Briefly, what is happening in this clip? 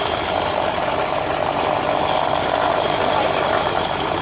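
Small electric cotton candy machine running steadily, its motor spinning the heated head as it throws out sugar floss.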